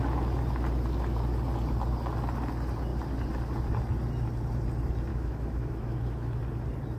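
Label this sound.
vehicle engine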